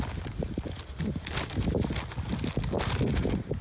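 Irregular soft thumps and rustles of footsteps through pasture grass, over a low rumble of wind on the microphone.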